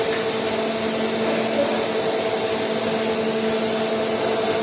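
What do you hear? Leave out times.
Steady machinery noise inside a tunnel boring machine: a loud, even hiss with a steady hum of several notes.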